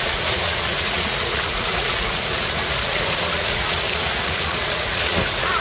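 Steady harbour ambience at the water's edge: an even wash of wind and water over a low, steady hum. There is a single faint knock about five seconds in, and a couple of faint short chirps near the end.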